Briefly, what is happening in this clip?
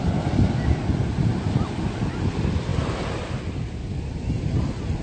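Ocean surf breaking on a sandy beach, with wind buffeting the microphone.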